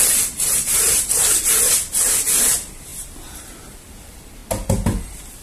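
A paintbrush dragged quickly back and forth along the top edge of a wall, bristles scratching over the surface at about three strokes a second. The brushing stops about two and a half seconds in, and a brief low thump comes about two seconds later.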